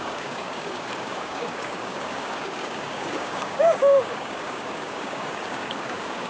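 River rapids rushing steadily over rocks and around people sitting in the current. About three and a half seconds in, a person gives a short two-note vocal call.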